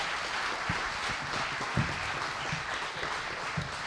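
Audience applauding, with the clapping easing off near the end.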